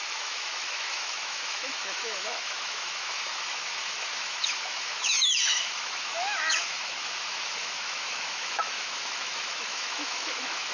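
Steady hiss of running water in a forest stream, with a few quick, high descending bird chirps around the middle and a single sharp click near the end.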